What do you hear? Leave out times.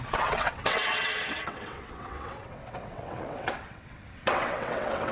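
Skateboard on street spots: sudden loud scrapes and impacts of the board sliding a metal handrail and landing, with wheels rolling over concrete between them.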